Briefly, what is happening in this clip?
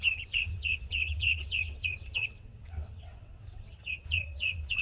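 Young ducklings peeping in bouts of rapid, high-pitched peeps.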